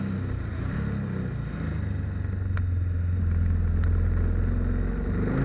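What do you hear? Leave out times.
KTM 1290 Super Duke R's big V-twin engine under way, rising in pitch in about four strong accelerations and dropping back as the throttle closes between them.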